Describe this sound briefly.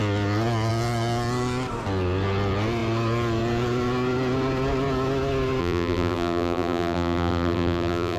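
A Balkan 50 race bike's small two-stroke engine, heard from on board while riding a dirt track.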